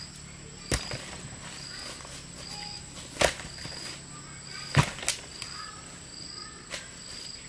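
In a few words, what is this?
knocks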